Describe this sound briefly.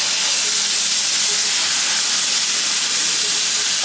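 Onion paste dropped into hot mustard oil starts frying with a sudden loud sizzle that slowly dies down. A spatula stirs it.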